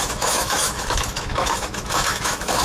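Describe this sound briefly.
Dishes clattering and a spoon scraping pan-fried corn out of a metal saucepan into a small bowl.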